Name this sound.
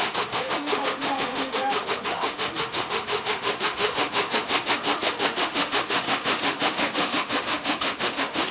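machine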